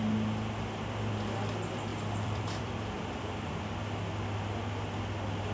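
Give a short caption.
An Eastsheen 5x5 plastic puzzle cube being turned without pause: a dense clatter of layer turns over a steady low hum.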